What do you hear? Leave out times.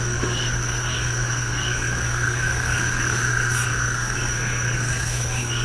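Night chorus of insects and frogs.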